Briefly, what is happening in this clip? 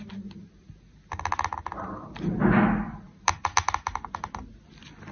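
Cut-nib calligraphy pen (qalam) scratching on paper as ink strokes are drawn: about five short bursts of rapid clicking ticks.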